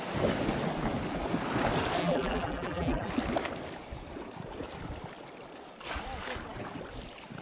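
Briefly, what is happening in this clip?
Kayak paddle strokes splashing in a small stream, with water rushing around the boat.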